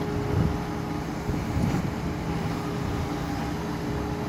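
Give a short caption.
2015 New Holland L228 skid steer loader running and being driven, its diesel engine working steadily under a constant whine while the loader arms raise the bucket.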